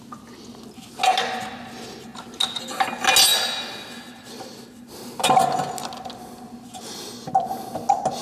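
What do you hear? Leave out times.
Stock exhaust header pipes of a Yamaha XSR900 clanking against the bike as they are worked free of the engine. It comes as a handful of separate metal knocks with a short ring.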